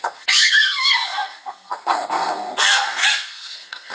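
Chihuahua growling and yapping in bursts, with a high cry that falls steeply in pitch about half a second in.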